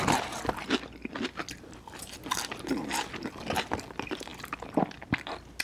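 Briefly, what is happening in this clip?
Two people chewing and crunching boneless fried chicken wings and celery close to the microphone, with many irregular sharp bites and crunches.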